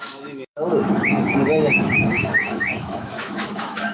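Indian palm squirrel chirping in a quick run of about eight short rising notes, about four a second, over a busy lower background. A few sharp clicks come near the end.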